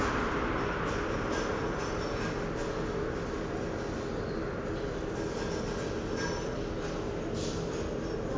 post office Siemianowice closing
(Sony PCM D50)
Siemianowice Śląskie, Poland, 21 May 2019